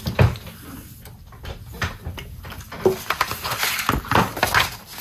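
Paper tags and card being handled on a work table: light rustling with a few soft taps, the sharpest about four seconds in.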